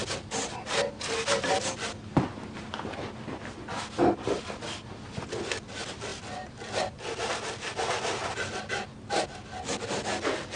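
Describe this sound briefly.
Straw broom sweeping sawdust off the painted steel band-wheel housing of a Wood-Mizer LX55 sawmill.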